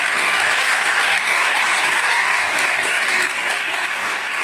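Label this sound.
applause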